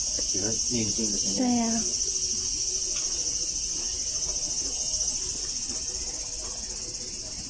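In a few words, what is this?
insects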